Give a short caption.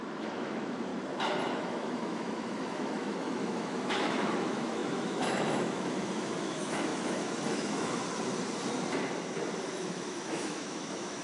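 R68 subway train pulling into the station: wheels rumbling and knocking over the rail, with a thin high squeal as it slows.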